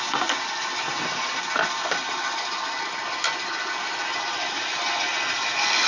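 Bandsaw running steadily, with a few light clicks of wooden pieces being handled on its table. Near the end the blade briefly cuts into the wooden strip, a short high-pitched cutting sound, trimming back the point of a spear joint piece.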